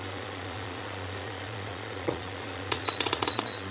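Milk tea boiling in a steel saucepan on an induction cooktop, over a steady low hum. A steel ladle knocks once against the pan about two seconds in, then clinks quickly against it several times, with a brief metallic ring, near the end.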